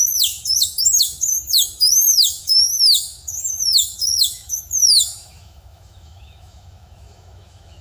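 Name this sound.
shotgun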